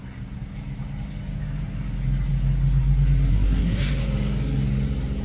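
Low engine-like rumble that swells to its loudest about two and a half seconds in, then fades, with a single sharp click about three and a half seconds in.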